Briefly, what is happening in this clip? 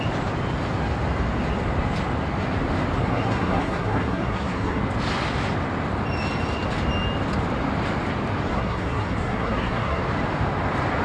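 Steady road traffic noise with vehicles passing one after another.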